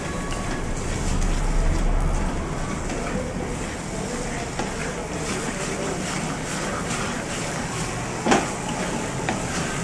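Wooden spatula stirring and scraping grated apple halwa around a metal kadhai, over a steady low rumble, with one sharp knock near the end.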